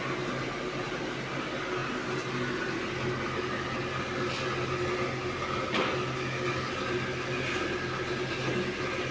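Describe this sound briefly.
Steady machine hum and whir of a running three-phase electric steam boiler set-up, with a few faint clicks along the way.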